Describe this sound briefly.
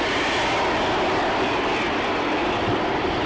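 Steam locomotive working hard with a train.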